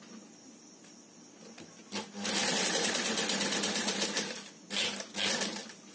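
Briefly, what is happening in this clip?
Industrial sewing machine stitching in short runs.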